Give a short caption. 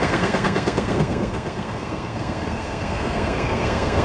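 CSX intermodal freight train passing.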